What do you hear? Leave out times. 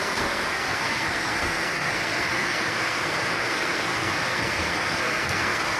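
Steady, even background hiss of outdoor ambience, with no distinct sound events.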